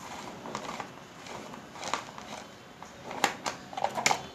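Scattered small metallic clicks and taps of a hand tool working the 10 mm bolts on a scooter's plastic air filter box, with a few sharper clicks in the last second and a half.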